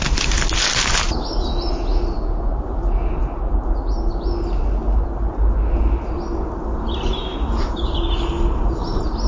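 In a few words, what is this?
footsteps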